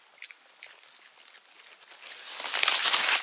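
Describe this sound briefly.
Vervet monkeys foraging in a pile of cabbage leaves: scattered small taps and crackles.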